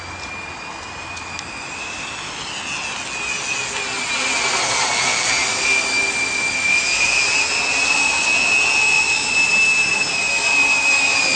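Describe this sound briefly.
Mini tricopter's three 18 g brushless motors with 7x6 slowfly propellers.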